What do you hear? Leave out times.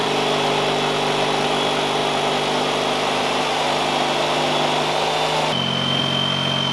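Corded jigsaw running steadily as it cuts a round hole through a wooden countertop, a high motor whine over a low buzz. The tone jumps abruptly to a new pitch several times.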